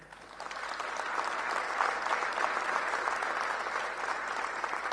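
Audience applauding, starting about half a second in, holding steady, then dying away near the end.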